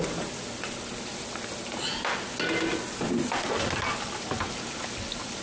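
Tomato paste and onions frying in oil in a large pot, a steady low sizzle. From about two to four seconds in, a run of knocks and clatters of pot and utensils, the loudest near the middle.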